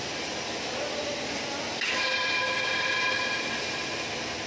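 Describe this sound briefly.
Sheet-metal ductwork clanging as it is worked overhead.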